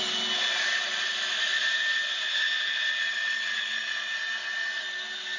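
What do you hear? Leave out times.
DeWalt 20V Max DCS374 cordless deep-cut band saw running and cutting through a rusty steel bumper tube, a steady whine over the rasp of the blade in the metal.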